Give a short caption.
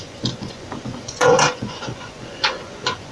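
Light clicks from a hard plastic minnow wobbler and its treble hooks being handled over a plastic tub of water.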